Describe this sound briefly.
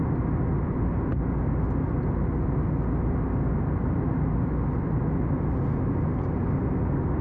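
Steady engine and airflow noise inside the cabin of an Airbus A321neo, heard at a window seat. It is an even rush, heaviest in the low end, with a faint steady hum and no change in level.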